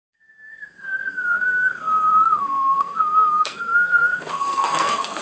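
A slow, wandering tune whistled on one thin tone, starting about half a second in, sliding down in pitch and then stepping back up, with a faint click near the end.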